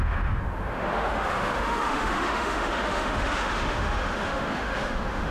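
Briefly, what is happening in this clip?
Jet airliner engines running past with a steady roar.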